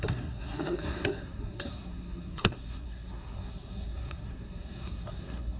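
Knocks, clatter and rattles of curbside junk being handled: a wire rack and a small metal wire stand picked up and set down, with a brief metallic ring early on and a sharp clack about two and a half seconds in, over a steady low rumble.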